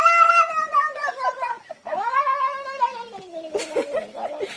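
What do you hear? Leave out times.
A cat yowling: a short call.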